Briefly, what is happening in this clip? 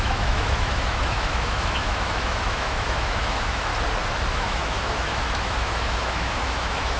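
Steady rain falling, an even hiss with scattered faint drop ticks and a low steady rumble underneath.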